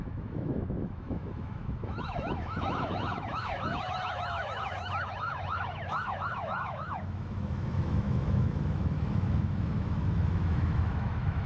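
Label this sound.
siren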